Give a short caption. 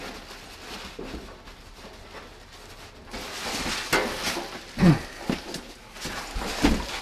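A cardboard carton and its packing being handled as a gas heater is worked out of the box.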